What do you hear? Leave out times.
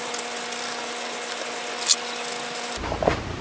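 Leather seat covers being handled and marked on a cutting mat: rustling, rubbing and scratching, with a few sharp clicks. The ticks and scrapes break off and change at several points.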